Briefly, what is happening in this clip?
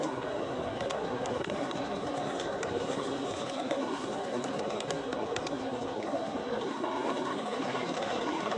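City bus driving at a steady speed, heard from inside the cabin: an even mix of engine and road noise with no let-up.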